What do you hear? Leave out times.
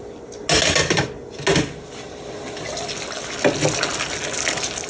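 Wooden spoon stirring chicken stir fry through a simmering sauce in a nonstick frying pan: wet stirring and sizzling, with several sharp knocks of the spoon against the pan.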